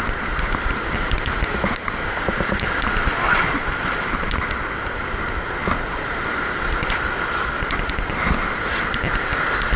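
Surf washing in over the rocks with wind on the microphone, and the whir and scattered clicks of a spinning reel being cranked to bring in a fish.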